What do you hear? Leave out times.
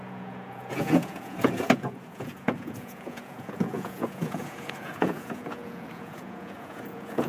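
Stored things being handled and moved: plastic bags rustling, with a string of knocks and clatters.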